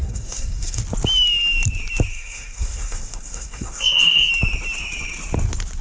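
A hawk-scream call, a falling screech of about a second and a half, repeats twice at an even pace about three seconds apart; it comes from a pointing dog's beeper collar, whose point mode signals that the dog is holding point. Throughout, dry leaves crunch and twigs snap under footsteps pushing through brush.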